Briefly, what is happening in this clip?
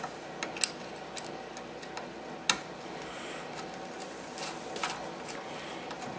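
Screwdriver and screw working on a metal bracket plate screwed to the underside of a wooden pinball playfield.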